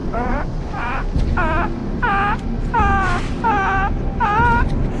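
A man's high-pitched, whining giggle: a string of about nine quick, wavering 'hee' notes that climb in pitch, over a low rumble.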